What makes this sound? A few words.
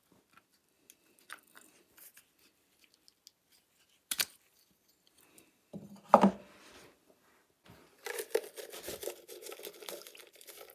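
scrub brush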